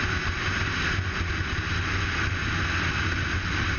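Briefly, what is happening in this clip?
Honda CBR600RR inline-four engine running at highway speed under loud, steady wind rush on the microphone.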